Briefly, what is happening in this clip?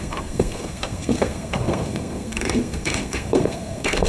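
Irregular footsteps and knocks of people moving about a small room.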